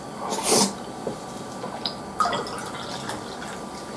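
A short slurp from a spoonful of food about half a second in, then beer poured from an aluminium can into a glass, a faint liquid trickle.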